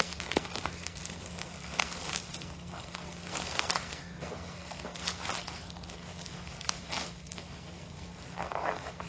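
Bubble wrap crinkling and crackling in irregular bursts as a wrapped doll is handled and cut free with scissors.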